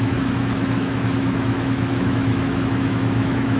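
Steady electrical hum of a motor, with an even hiss and no change in level.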